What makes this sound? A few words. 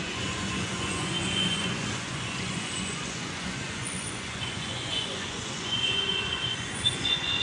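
traffic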